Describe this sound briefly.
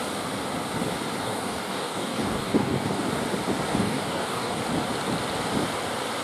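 Surf breaking and washing, with wind buffeting the microphone in a few low gusts.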